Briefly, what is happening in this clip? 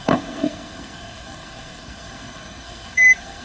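A few light clicks and one sharp click.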